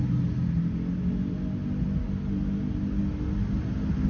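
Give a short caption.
Steady rumble of engines and tyres in slow, stop-and-go city traffic of cars and motor scooters.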